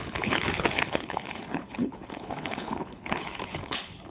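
Rustling, rubbing and small clicks of things being handled close to the phone's microphone.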